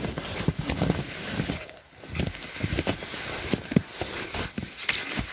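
Snow crunching in short, irregular crunches as a toy sled loaded with dolls is pushed uphill through it, with a short lull about one and a half seconds in.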